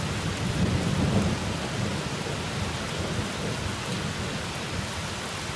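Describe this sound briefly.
Thunderstorm: steady rain hissing, with low rolls of thunder rumbling up and dying away several times.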